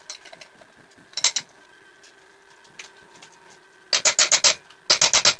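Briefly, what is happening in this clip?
A few light clicks of a steel bar being handled in a bench vise.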